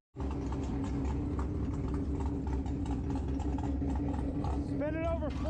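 Drag car engine cranking over steadily on its starter with a spark plug out and a compression gauge threaded into that cylinder, turning over for a compression test on a cylinder suspected of running hot. A voice calls out near the end.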